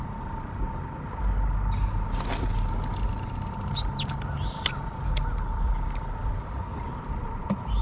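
Outdoor pond-bank ambience: wind buffeting the microphone in gusts, a few short bird chirps a few seconds in, and a faint steady high tone in the background.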